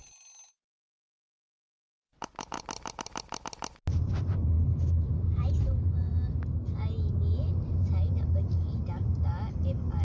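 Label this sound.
car interior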